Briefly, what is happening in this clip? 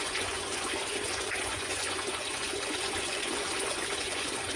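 Several thin streams of water pouring from pipes into a koi pond, splashing steadily onto the surface.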